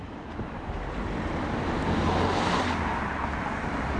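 Street traffic: a car driving past on the road, its tyre and engine noise swelling to its loudest about two and a half seconds in over a steady low hum.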